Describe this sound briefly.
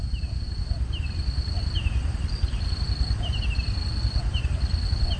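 Insects calling: a steady, high-pitched cricket-like trill broken by regular brief gaps.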